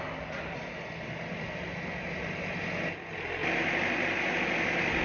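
Backhoe loader's diesel engine running steadily, with a hissing noise over it. The sound dips briefly about three seconds in, then carries on a little louder.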